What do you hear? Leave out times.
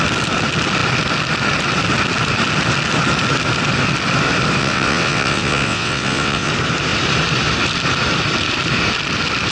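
Motorcycle running at road speed, its engine noise under a steady rush of wind on the onboard camera microphone.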